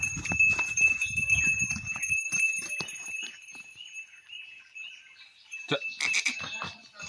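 A small bell on a young calf's neck clinking irregularly as the calves trot and jump about, with scattered hoof steps, over a steady high-pitched tone in the background. A quick cluster of louder clinks comes about six seconds in.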